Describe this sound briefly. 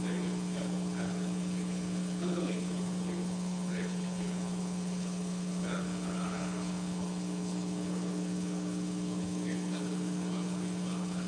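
Steady electrical mains hum in the recording chain: a strong low drone with many fainter higher steady tones above it. Faint, distant speech comes and goes underneath.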